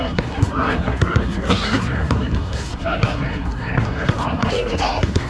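A basketball bouncing on an outdoor hard court, sharp bounces about once a second that come a little faster near the end, with players' voices and calls in the background.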